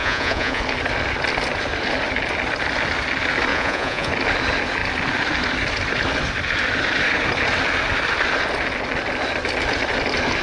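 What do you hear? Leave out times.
Mountain bike riding fast over dry, rocky dirt trail: knobby tyres rolling and crunching on gravel, with wind buffeting the camera microphone.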